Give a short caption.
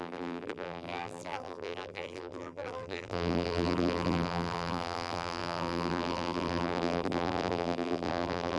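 Car engines revving hard and accelerating as cars pass one after another, each run climbing steeply in pitch and dropping back, repeated many times.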